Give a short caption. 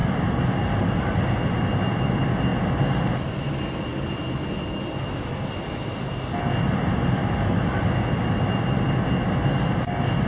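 Airport aircraft noise.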